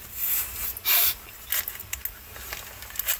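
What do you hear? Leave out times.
Crinkling of a thin plastic packaging pouch being handled and lifted out of its box tray.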